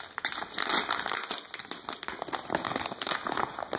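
Yellow padded paper mailer envelope crinkling and crackling as it is handled, in quick irregular crackles.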